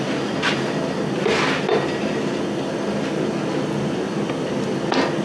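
Sharp metal clinks as a hot steel bar held in tongs is set onto the tooling of a Denbigh fly press: two close together about one to one and a half seconds in, and one near the end. A steady hum of the running forge underneath.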